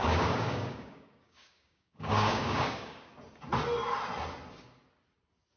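Welded square-tube steel headache-rack frame being turned over and shifted on a steel welding table: three loud metal-on-metal clanks, each starting suddenly and dying away over a second or so, about a second and a half apart.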